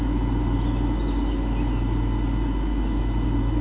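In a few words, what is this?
hum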